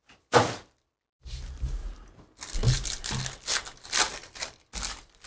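Foil wrapper of a Panini Phoenix football card pack being torn open by hand, in a series of short rips and crinkles.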